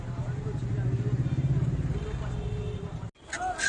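A low vehicle-engine rumble with street voices, swelling and loudest in the middle. After an abrupt cut near the end, a block of ice is scraped in quick strokes across a hand ice-shaving blade.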